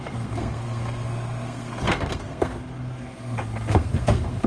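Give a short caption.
Mack LEU garbage truck with a McNeilus rear loader body running steadily while a wheeled cart is emptied into the rear hopper.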